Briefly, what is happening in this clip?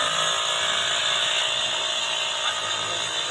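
Motorcycle engine running steadily as it drives a cable winch hauling a cart of vegetables.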